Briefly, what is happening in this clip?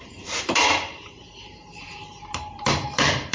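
Hammer striking a small piece of plywood.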